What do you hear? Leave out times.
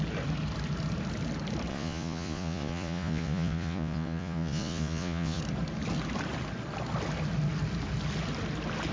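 Fishing boat's motor running steadily at trolling speed, an even low hum under a constant rush of wind and water.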